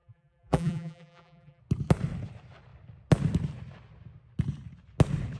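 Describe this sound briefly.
TAKO Silver & Gold 500-gram, 20-shot multishot fireworks cake firing its aerial shells one after another.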